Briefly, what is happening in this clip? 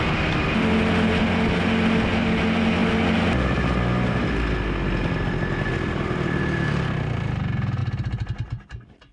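Ski-Doo Tundra snowmobile engine pulling away.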